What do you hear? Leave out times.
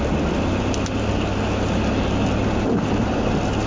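Road noise inside a vehicle driving on a wet highway in rain: a steady low engine and tyre hum with raindrops ticking on the windshield and roof.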